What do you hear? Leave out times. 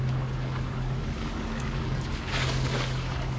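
Steady low drone of a boat engine on the water, with wind on the microphone and waves washing on the rocks.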